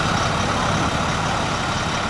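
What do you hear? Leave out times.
An engine passing by.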